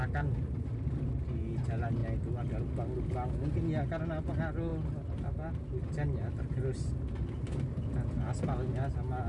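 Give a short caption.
A 2007 Daihatsu Terios TX running on the road, heard inside the cabin as a steady low rumble of engine and road noise. A voice wavers along over it.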